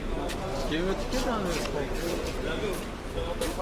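Background voices of several people talking at a distance, with a few faint clicks.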